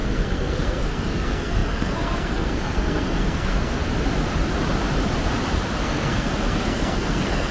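Kegon Falls, water plunging and rushing in a steady, unbroken noise with a strong low rumble.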